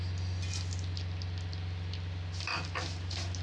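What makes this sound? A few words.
spoon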